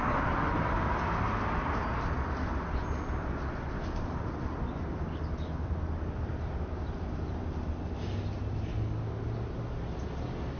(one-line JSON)
{"title": "Ditmars Steinway, Queens, NY, USA - Wind Chimes On A Front Porch", "date": "2017-03-03 12:25:00", "description": "Wind Chimes On A Front Porch", "latitude": "40.77", "longitude": "-73.90", "altitude": "13", "timezone": "America/New_York"}